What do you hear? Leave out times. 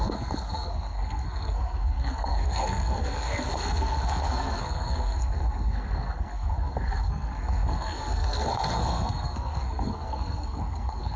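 A large flock of scoters (Melanitta sea ducks) calling together on open water, a continuous murmuring chorus that swells and fades in places, over a steady low rumble of wind and waves.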